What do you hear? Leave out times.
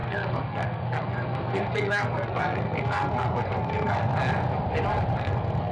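Lo-fi noise piece: a loud, steady low droning rumble with crackling clicks, a man's voice running buried and indistinct beneath it.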